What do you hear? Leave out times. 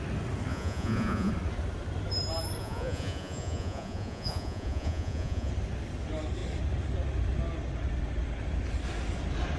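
City street ambience: a steady low rumble of traffic and vehicle engines, with brief snatches of passers-by talking.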